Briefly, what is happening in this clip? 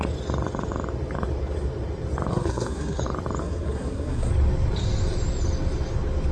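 Domestic cat purring steadily, very close to the microphone, while being stroked.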